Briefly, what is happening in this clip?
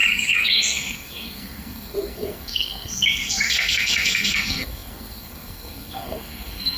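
A songbird singing.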